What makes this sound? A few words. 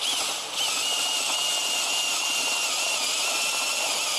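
drill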